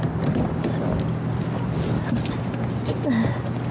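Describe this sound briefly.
Car doors being handled and shut: a series of sharp knocks and clicks.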